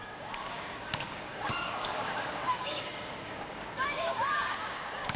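Volleyball rally in an indoor arena: a few sharp slaps of hands striking the ball, about a second in, again half a second later and near the end, over the steady noise of the crowd with shouting voices.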